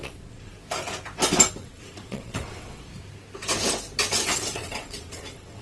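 Small clinks and clatter of objects being handled by hand, in two bunches of quick clicks about half a second in and again about three and a half seconds in, over a low steady hum.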